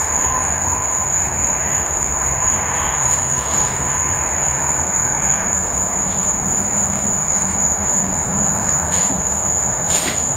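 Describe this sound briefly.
Steady, unbroken high-pitched trilling of night insects, with faint chewing and a few small clicks underneath.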